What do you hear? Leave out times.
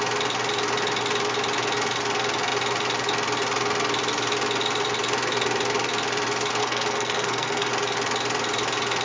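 8mm film projector running, a steady mechanical whir and clatter of its film-advance mechanism.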